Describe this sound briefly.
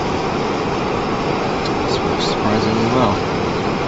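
Backpacking canister stove burning on high, a loud, steady rushing hiss from the burner.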